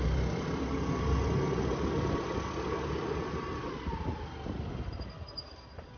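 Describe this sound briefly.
Motor scooter ride heard from the pillion: the scooter's small engine running under wind buffeting the microphone.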